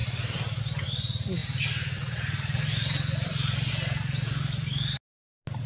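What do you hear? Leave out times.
Outdoor ambience.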